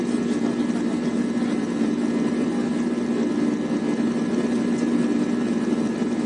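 Steady drone of a jet airliner's engines and rushing air heard inside the passenger cabin in flight, with a strong constant low hum.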